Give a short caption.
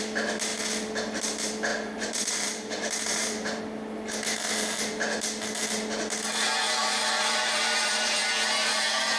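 An angle grinder runs against the steel of a 1974 Nova's new quarter panel, smoothing the welds.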